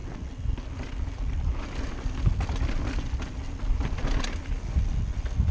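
Mountain bike rolling over bare sandstone slickrock: a low tyre rumble with scattered small knocks and rattles from the bike, and some wind on the microphone.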